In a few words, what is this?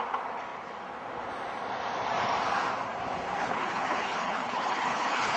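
diesel locomotive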